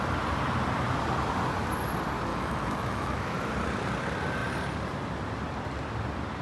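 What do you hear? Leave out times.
Road traffic on a busy city square: a steady wash of passing cars and a motor scooter.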